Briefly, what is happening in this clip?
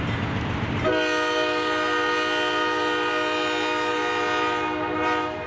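Multi-chime air horn of a diesel locomotive, the GE B23-7 leading, sounding the grade-crossing signal as the train approaches.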